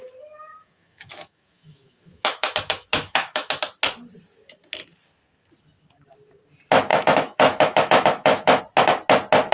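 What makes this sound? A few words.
plastic toy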